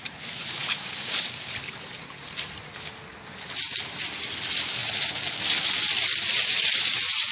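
Dry grass, stems and leaves rustling and crackling as someone pushes through dense undergrowth on foot, with vegetation brushing against the phone; it grows louder and busier about halfway through.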